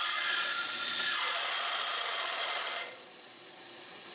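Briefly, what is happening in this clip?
Grizzly wood-cutting bandsaw cutting thin copper sheet, a loud, steady, mostly high-pitched cutting noise.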